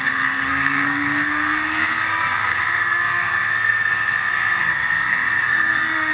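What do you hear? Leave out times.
Motorcycle engine at speed on a race track, heard from the bike's onboard camera, its revs swinging up and down several times with throttle and gear changes through the corners, over a steady rush of wind noise.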